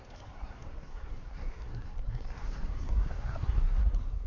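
Strong wind buffeting the microphone: a low rumble that grows louder about two seconds in.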